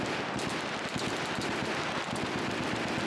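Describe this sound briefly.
Belt-fed machine guns firing long full-automatic bursts, almost without a break.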